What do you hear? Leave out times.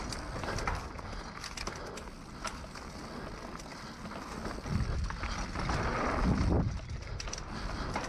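Mountain bike rolling fast down a dry dirt trail: tyres crunching over dirt and stones, with the bike clattering and rattling over bumps and wind rushing over the camera's microphone.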